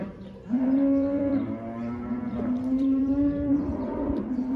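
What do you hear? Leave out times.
Dairy cattle mooing over and over in short calls.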